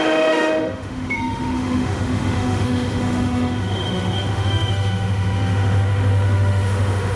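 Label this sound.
train horn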